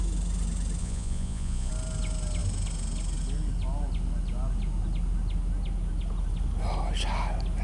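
Outdoor ambience with a steady low hum and a faint high hiss. In the middle comes a run of quick, light ticks, about three a second, and faint distant voices are heard near the end.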